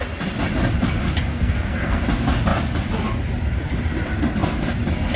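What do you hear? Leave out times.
Norfolk Southern freight train of tank cars and covered hoppers rolling past at close range: a steady rumble of wheels on rail, with a clickety-clack of wheels over the rails.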